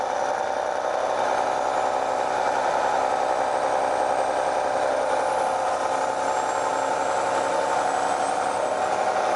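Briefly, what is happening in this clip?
MCI D4500 coach's Detroit Diesel Series 60 engine running, with a high whine that rises and falls several times. Heard from inside the bus, on a recording filtered to remove passenger talk, which makes it sound a little odd.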